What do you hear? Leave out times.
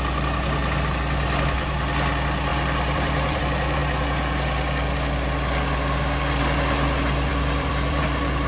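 Caterpillar D5 crawler dozer's diesel engine running steadily at low speed as the dozer crawls and turns on its tracks.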